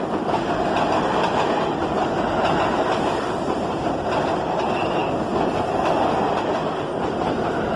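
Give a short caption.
R46 subway train pulling into an elevated station: wheels rumbling and clattering on the rails as the cars run past.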